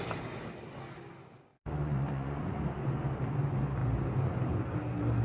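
Background noise fading out, then, after a brief drop to silence at an edit about one and a half seconds in, a steady low rumble.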